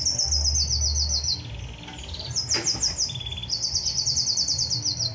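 Caged songbird singing fast, high trills of rapidly repeated notes in three phrases, the last one the longest. A low hum sounds underneath during the first phrase, and a single click comes near the middle.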